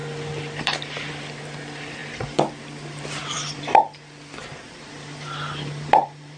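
Four short, sharp popping sounds made with the lips, spaced a second or two apart, over a steady low hum.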